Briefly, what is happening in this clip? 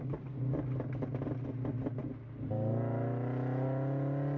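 Scion FR-S flat-four engine with a pop-and-bang backfire tune, accelerating hard through the gears. The pitch climbs in each gear and drops back at each of several shifts, over a steady crackle of exhaust pops.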